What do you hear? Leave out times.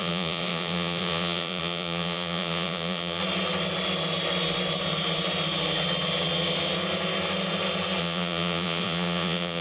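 Storm Drone 4 quadcopter's electric motors and propellers whirring steadily, heard close up from the camera mounted on the drone, with a strong low hum.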